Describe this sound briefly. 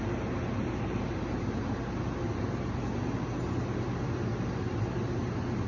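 Wirtgen W 120 XFi cold milling machine running steadily.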